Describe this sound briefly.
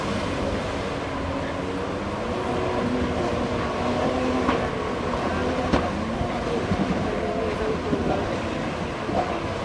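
Jet ski engine running hard, its pitch wavering up and down as it is throttled through turns, over a steady rushing noise.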